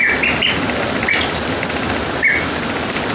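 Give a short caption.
Indian Runner ducklings peeping: about a dozen short, high peeps, irregularly spaced and some in quick pairs, with a few faint clicks between them.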